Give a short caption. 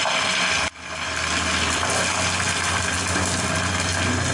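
Beaten egg mixture with chopped vegetables sizzling steadily as it is ladled into hot vegetable oil in a frying pan and spread out.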